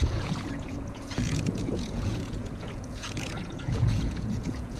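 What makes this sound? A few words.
canoe paddle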